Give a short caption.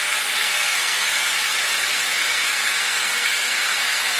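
FIMAKSAN Fİ.120/HDG vertical band saw cutting a log carried on its Fİ.130/HKD.3 carriage: a steady motor hum under the hiss of the blade through the wood, slowly growing louder.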